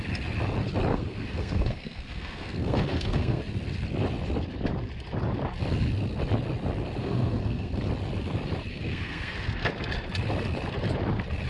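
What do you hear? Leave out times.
Mountain bike ridden fast down a dirt trail: wind rumbling on the camera microphone over the tyres rolling on dirt, with frequent short rattles and knocks from the bike over bumps.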